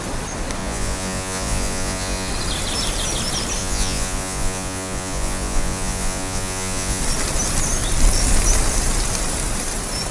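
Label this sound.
birds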